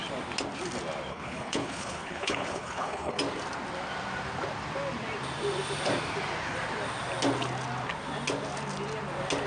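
Gasoline pumping through a fuel nozzle into a car's filler neck, a steady rush of flow, with a low pump hum coming in about halfway and several sharp clicks scattered through it.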